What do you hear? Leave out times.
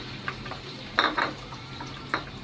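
Pieces of bitter gourd sizzling in hot oil in a metal pot, a steady hiss. A few sharp knocks of a spatula against the pot as they are stirred.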